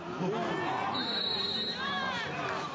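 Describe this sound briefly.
Several men's voices shouting and calling over one another during football play: players and spectators reacting to goalmouth action.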